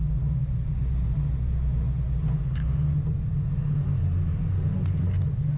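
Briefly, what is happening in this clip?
Sport-fishing boat's inboard engines running steadily while trolling, a loud low rumble with a hiss of wind and churning wake over it.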